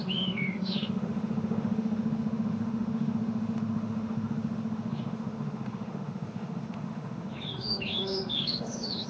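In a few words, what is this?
bird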